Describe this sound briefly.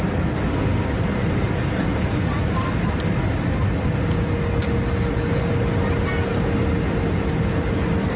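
Steady rumble of a jet airliner's engines and rushing air heard inside the cabin during the descent.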